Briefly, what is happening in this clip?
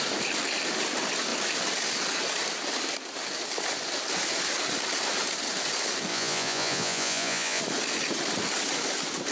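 Plastic sled sliding over snow while pulled along, a steady rushing, scraping hiss mixed with wind on the microphone.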